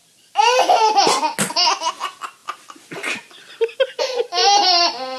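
An 11-month-old baby laughing hysterically in repeated high-pitched bursts that begin about half a second in, with a sharp click about one and a half seconds in.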